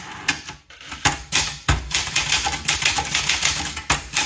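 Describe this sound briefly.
Olympia Traveller portable manual typewriter.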